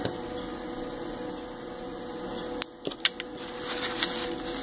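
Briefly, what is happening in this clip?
Steady electrical hum.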